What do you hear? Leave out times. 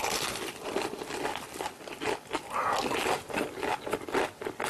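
Close-miked biting and chewing of a crispy cheese corn dog. The fried, sugar-coated batter crunches and crackles steadily, with several louder crunching bites along the way.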